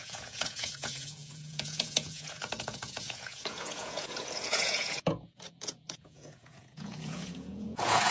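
Water splashing and churning in a toilet bowl as it is scrubbed with a toilet brush, with small clicks of the brush against the porcelain. The sound cuts off suddenly about five seconds in, leaving scattered clicks and a quieter stretch.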